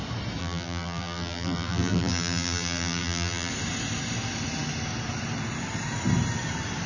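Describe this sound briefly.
Steady machinery noise from a sugar mill's hydraulic truck-tipping platform as it lowers an unloaded cane truck back to level, with a faint, slowly wavering whine.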